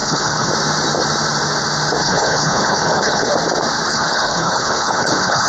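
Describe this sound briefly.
An armoured half-track driving past at low speed.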